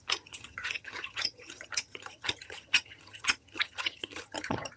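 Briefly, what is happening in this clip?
Close-miked, wet, clicky chewing and mouth sounds of a person eating.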